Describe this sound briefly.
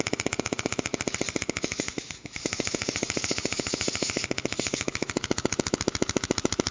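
Pneumatic reciprocating saw from a fire engine's air-tool kit, run free off a small portable air compressor: a fast, even rattle of strokes.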